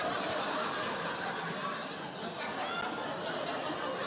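An audience laughing and chuckling together in a hall, with a few scattered voices mixed in.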